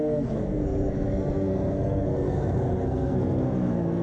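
Minarelli two-stroke engine of an MBK Booster scooter running loud. The revs are held high at first, drop off about half a second in, then run steadier at lower revs.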